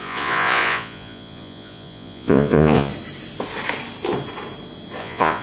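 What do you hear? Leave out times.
Espresso machine portafilter and stainless-steel filter baskets being handled and set down on a wooden table: a series of sharp metal clicks and knocks.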